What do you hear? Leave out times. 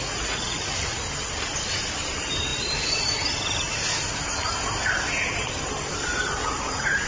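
Outdoor ambience of steady insect buzzing.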